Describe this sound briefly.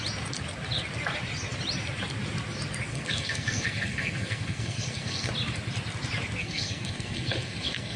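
A puppy eating rice from a plate, with small wet chewing and smacking sounds, while birds chirp around it.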